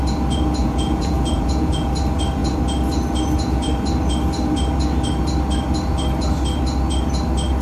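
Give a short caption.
Matsuura Railway MR-600 diesel railcar running, heard from inside the car: a steady low engine and running rumble with a faint steady whine over it.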